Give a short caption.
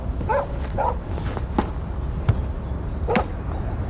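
Red plastic swingball paddles hitting a tethered tennis ball: a few sharp, separate pocks.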